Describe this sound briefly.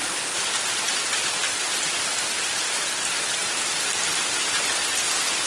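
Heavy thunderstorm downpour, the rain pouring steadily with scattered sharp ticks of drops striking nearby surfaces.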